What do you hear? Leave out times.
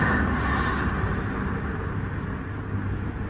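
Road traffic.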